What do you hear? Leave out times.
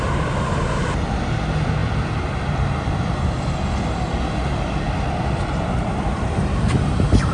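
Wind buffeting the microphone over a steady rumble of road and traffic noise while riding along on a motorbike, with a few short knocks.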